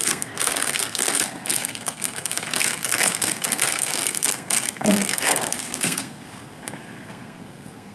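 Thin clear plastic packaging crinkling as it is handled, a rapid run of small crackles that stops about five and a half seconds in.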